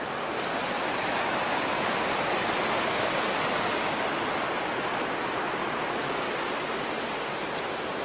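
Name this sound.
river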